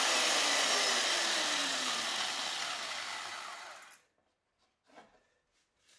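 Old IE-5607 chain mortising machine running with its cutting chain in a wooden bar. Its motor then winds down with a falling hum and stops about four seconds in, leaving a few faint clicks.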